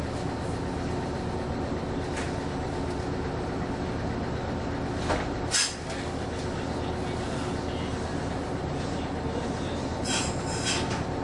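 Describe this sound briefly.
Steady hum and noise of a stopped Meitetsu electric train's onboard equipment.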